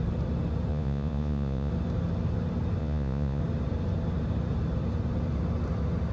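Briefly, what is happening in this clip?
Steady cabin noise of an Airbus A320-200 in its climb: jet engines and rushing airflow heard from a seat over the wing, a loud even rumble with a low hum that holds one pitch.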